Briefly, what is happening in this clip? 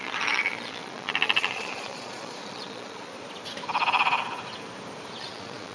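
Wrinkled frog (tsuchigaeru, Glandirana rugosa) calling faintly.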